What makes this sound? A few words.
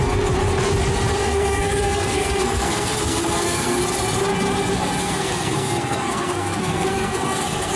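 vehicle motor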